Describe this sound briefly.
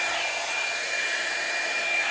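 Revlon One-Step hair dryer brush running steadily as it is worked through the hair.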